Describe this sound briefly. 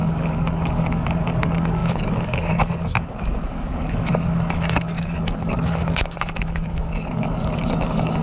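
Motorbike engine running with a steady hum at cruising speed, mixed with wind and road noise rushing past the bike-mounted camera's microphone.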